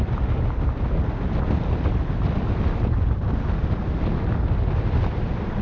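Wind buffeting an action camera's microphone while riding a mountain bike, over a steady low rumble with small rattles from the trail.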